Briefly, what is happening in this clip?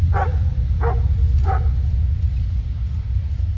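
A dog barking five short times, the last three in quick succession, over a steady low rumble.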